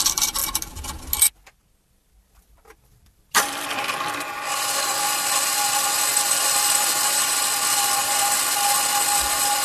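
Clicks and knocks of a steel plate being handled and clamped in a drill-press vise. After a short silent break, a GIB DP15VL drill press runs steadily with a constant tone as its bit cuts through 8 mm steel plate.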